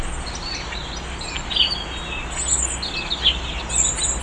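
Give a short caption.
Small garden songbirds chirping and twittering, many short high calls one after another, over a low steady rumble.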